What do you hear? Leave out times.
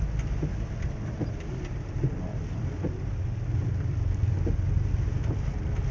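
A vehicle travelling in the rain: a steady low rumble of engine and road, with rain falling and scattered faint taps of drops.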